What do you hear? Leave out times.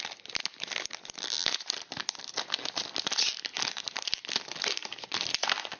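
Foil wrapper of an Upper Deck Series 1 hockey card pack being pulled open and crinkled by hand: a dense, continuous run of irregular crackles and rips.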